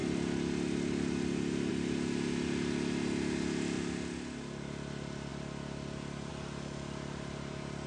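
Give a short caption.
An engine running at a steady speed.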